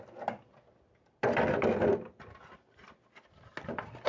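Handling noise from a 1:24 diecast truck being lifted out of its plastic packaging and set down: a loud scraping rub of under a second about one and a half seconds in, with light clicks and knocks before and after.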